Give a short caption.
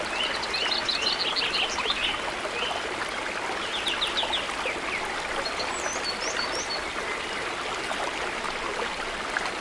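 Woodland stream flowing steadily over rocks.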